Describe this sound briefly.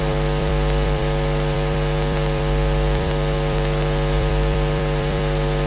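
Steady electrical mains hum: a low buzz of several fixed tones over faint hiss.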